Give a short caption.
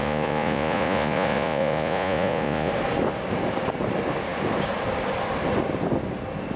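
NJ Transit ALP-45A locomotive pushing a bi-level commuter train away from the platform.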